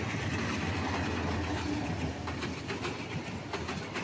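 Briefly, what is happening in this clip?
Passenger train passing close by at speed, a continuous rumble with the wheels clattering rapidly over the rail joints and a little wheel squeal.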